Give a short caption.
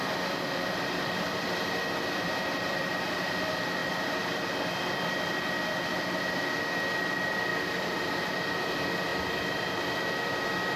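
Aluminium rod extrusion machine line running: a steady machine noise with a constant high-pitched whine.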